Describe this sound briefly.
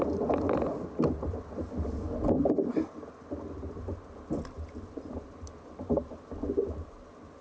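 Wind rumbling on the microphone, with scattered knocks and rustling as gear is handled on a plastic fishing kayak.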